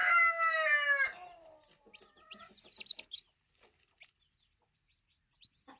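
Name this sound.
chicken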